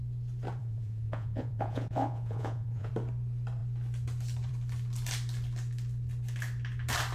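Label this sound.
foil wrapper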